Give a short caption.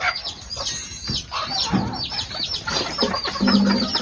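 Mini Thai bantam chickens clucking and calling, over a fast, steady run of high peeping.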